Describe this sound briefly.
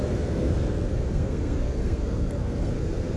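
Wind buffeting the camera's microphone outdoors: a steady, loud low rumble with no breaks.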